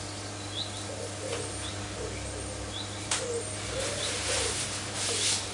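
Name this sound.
birds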